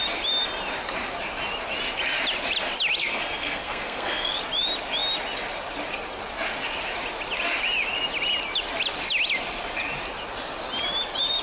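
Wild birds singing: short phrases of high chirps and quick whistled sweeps come back every few seconds over a steady outdoor hiss.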